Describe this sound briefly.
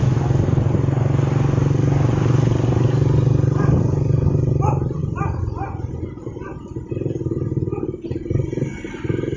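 Vehicle engine running steadily.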